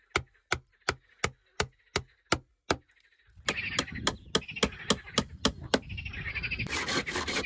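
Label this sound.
hand saw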